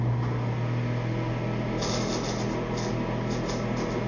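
Hiram Percy Maxim's 'Old Betsy' rotary spark-gap transmitter running, its spinning wheel making a steady hum. From about two seconds in, loud rasping spark bursts come in short and longer on-off stretches as it is keyed in Morse code (CW).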